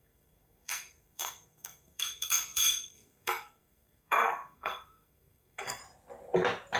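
Metal spoon scraping and tapping against a small ceramic bowl as ground sesame seeds are knocked out of it, then clinking and scraping on a glazed terracotta dish as the seeds are stirred into the oil. The sounds come as a string of short, separate clinks and knocks, some with a brief high ring, the loudest about three seconds in.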